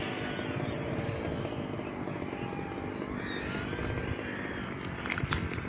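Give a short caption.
Motor of a flat-foam Su-37 RC model plane, an electric motor, buzzing as the plane flies overhead. Its faint whine wanders up and down in pitch over a steady low rumble.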